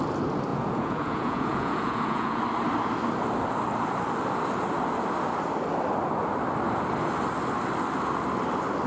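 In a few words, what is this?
traffic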